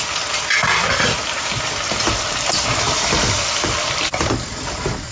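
Food sizzling in a frying pan, with a few clatters of a utensil stirring it about a second in.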